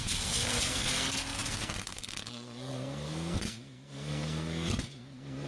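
Rally car engine under hard acceleration, its pitch climbing and dropping back at two gear changes, each marked by a sharp crack from the exhaust about three and a half and five seconds in.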